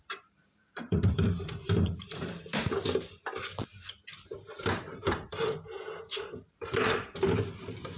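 A large wooden cupboard drawer being slid in and out on its bottom-mounted roller runners, with a string of wooden knocks and rubbing scrapes. It goes fully in and comes out easily, no longer catching at the top after the runner height was lowered.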